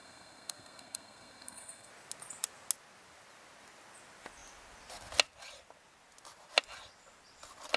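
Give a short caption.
Kindling fire crackling and popping in a small steel box stove.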